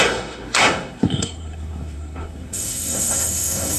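Two sharp hammer blows on a cold chisel against a rusted truck frame rivet, then a lighter tap. About two and a half seconds in, a plasma cutter starts with a steady hiss and a low hum as it cuts into the rivet.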